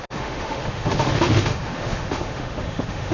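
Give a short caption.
Passenger train running at speed.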